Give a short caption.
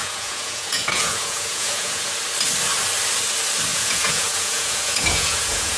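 Salmon stir-fry sizzling steadily in a steel wok over a gas flame, with a metal spatula scraping and clattering against the pan in short, irregular strokes as the food is turned.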